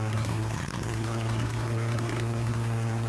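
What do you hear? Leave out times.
Engine of a moving vehicle holding a steady hum at constant speed, with road and wind noise, recorded very loud.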